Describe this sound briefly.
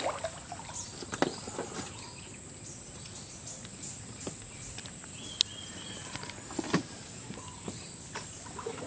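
Birds chirping over a steady high-pitched whine of insects.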